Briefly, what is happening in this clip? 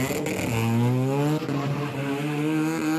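Bridgeported, turbocharged Mazda 13B rotary engine in a Toyota KE25 Corolla held at high revs through a burnout, its note pulsing up and down in a steady rhythm as the tyres spin.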